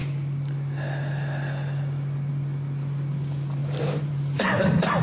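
A man coughs twice in quick succession about four and a half seconds in, after a short rush of breath at the start, over a steady low hum.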